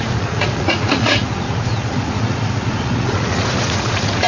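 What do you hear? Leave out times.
Chicken pieces in masala sizzling in a pan while being fried down and stirred, at the bhuna stage with a little water added.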